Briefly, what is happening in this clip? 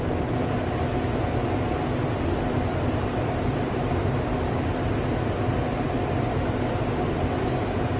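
Steady hum and hiss of workshop machinery, with two low steady tones running under an even noise and a few faint small ticks.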